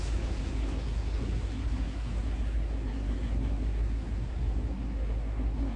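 Road traffic passing on the street: a steady low rumble of vehicles with an even wash of noise above it.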